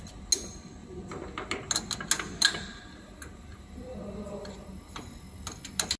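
Irregular sharp metallic clicks and clinks, about a dozen, bunched in the first three seconds and again just before the end, over a low steady background; the sound cuts off suddenly about six seconds in.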